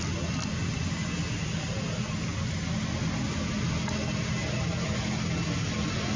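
Steady low mechanical hum with a hiss over it, unchanging throughout, and a single faint click about halfway through.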